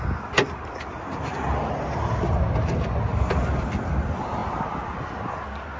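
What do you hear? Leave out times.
Rear liftgate of a 2019 Ford Escape being unlatched and raised: a few sharp clicks.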